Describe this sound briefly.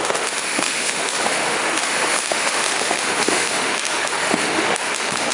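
Box fountain firework (Phantom Fireworks Peach Flower in Spring) spraying sparks from its later tubes: a steady, loud hiss dense with many small crackles.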